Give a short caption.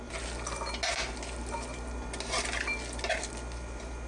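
KitchenAid 5-cup food chopper pulsing a load of red onion.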